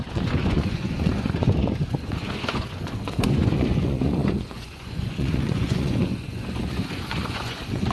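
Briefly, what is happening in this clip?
Wind buffeting the microphone of a rider-mounted action camera on a mountain bike descending a dirt singletrack, mixed with the rumble of knobby tyres on dirt and the bike's rattles and clicks over rough ground.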